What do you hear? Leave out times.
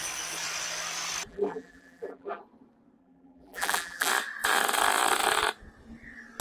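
MIG welder laying small tack welds on thin sheet steel, patching a VW Beetle fan shroud.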